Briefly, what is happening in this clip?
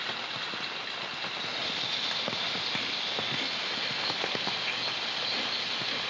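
Steady rain falling on a camping shelter, an even patter with scattered sharper drips.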